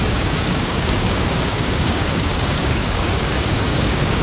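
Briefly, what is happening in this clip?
Steady rain with low rumbles of thunder.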